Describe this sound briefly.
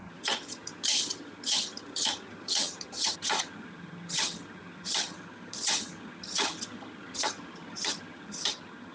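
Chef's knife slicing onion on a plastic cutting board.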